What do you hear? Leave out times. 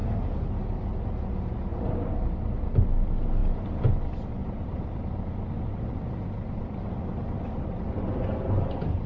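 Scania truck running, heard from inside the cab.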